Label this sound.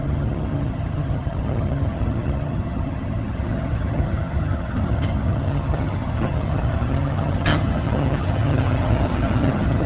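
telehandler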